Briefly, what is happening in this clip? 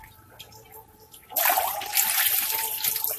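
A dense swarm of young lele (Clarias) catfish thrashing at the surface of a tarpaulin pond, churning the water.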